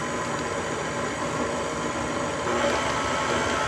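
KitchenAid Artisan stand mixer switching on and running steadily, its motor whining as the flat paddle beats cream cheese and sweetened condensed milk in the steel bowl. It comes on suddenly and steps up slightly in level about two and a half seconds in.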